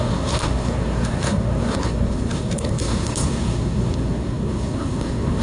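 Freshly made homemade slime squeezed and worked in the hands, giving faint, scattered sticky clicks.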